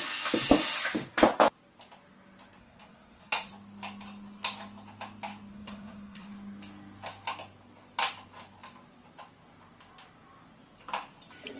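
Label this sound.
cordless drill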